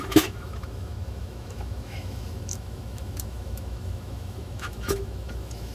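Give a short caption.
Scattered metallic clinks and knocks, a few ringing briefly, with several louder knocks, as a Duramax cylinder head is handled and set down over ARP head studs onto the head gasket. A steady low rumble runs underneath.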